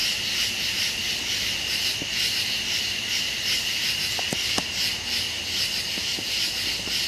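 Steady high-pitched chorus of night insects, with a few faint clicks about halfway through.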